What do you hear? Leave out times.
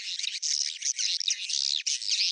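Many swiftlets twittering and chirping together in a dense, unbroken chorus, of the kind used as a call to lure swiftlets into a swiftlet house.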